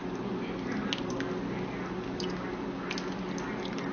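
Hot sauce being shaken from a bottle onto chicken and tomatoes, heard as faint drips and soft scattered ticks over a steady low hum.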